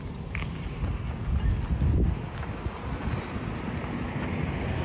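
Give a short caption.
Wind buffeting the microphone outdoors, a steady low rumble, with scattered scuffs and knocks as the camera is carried while walking.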